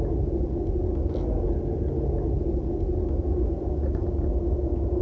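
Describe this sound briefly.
A steady low rumble with a faint steady hum over it, and a couple of faint clicks.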